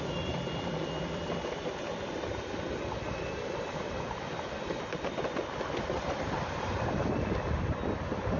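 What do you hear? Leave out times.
Wind rushing over the microphone and road noise while riding a bike along a city street, with traffic running alongside.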